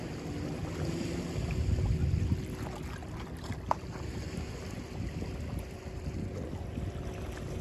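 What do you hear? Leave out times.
Wind buffeting the microphone in a low rumble, with the sea in the background.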